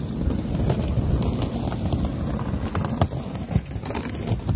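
Footsteps of a person walking on a railway platform, with scattered short knocks over a steady low rumble.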